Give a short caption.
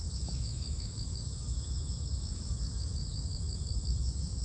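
Chorus of autumn crickets singing steadily in a high, finely pulsing trill, over a low steady rumble.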